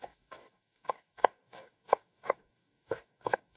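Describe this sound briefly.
Hands rustling and mixing loose herb leaves in a bowl, with a few soft thumps, against steady high insect chirring.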